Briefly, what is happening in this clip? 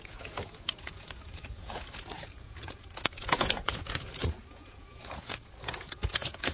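Irregular crackling and rustling, made of many small sharp clicks and crunches at an uneven level.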